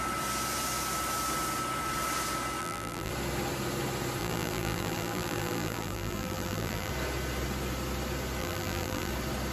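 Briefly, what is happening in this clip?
Bridgeport Interact 1 CNC bed milling machine running under power: a steady motor hum with low drones and thin whining tones that come and go as it works.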